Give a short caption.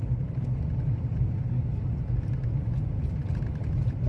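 Steady low rumble of a road vehicle in motion, heard from inside: engine and tyre noise at a constant speed.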